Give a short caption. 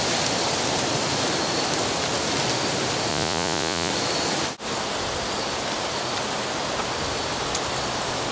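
Steady rushing of a clear stream running over shoals and rapids, an even wash of water noise broken by a few brief dropouts.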